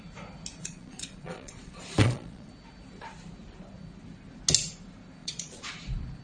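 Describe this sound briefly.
Clicks and knocks of a metal xenon-lamp assembly being handled and turned over on a workbench.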